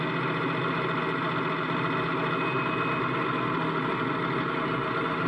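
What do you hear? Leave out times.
Class 70 diesel locomotive engine sound, the GE PowerHaul V16, played by a Coastal DCC sound decoder through the small EM1 speaker in a Bachmann model, idling steadily while the model stands still.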